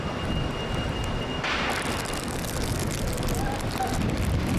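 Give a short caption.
Strong storm wind gusting and buffeting the microphone, with rain falling on wet pavement.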